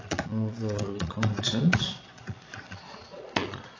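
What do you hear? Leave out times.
Typing on a computer keyboard.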